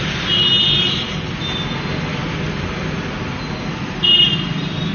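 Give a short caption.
Street traffic: passing motorbikes, scooters and auto-rickshaws under a steady low hum, with frequent short vehicle-horn toots.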